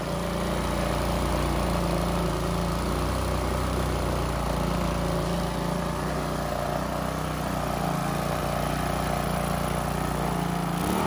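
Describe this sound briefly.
Restored single-cylinder push-mower engine, mounted upright on a wooden base, running steadily at a constant speed, its exhaust led out through an L-shaped galvanized pipe.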